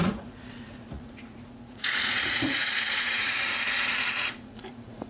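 Shaving cream aerosol can spraying foam: a loud, steady hiss that starts suddenly about two seconds in, stops after a couple of seconds, and starts again just before the end.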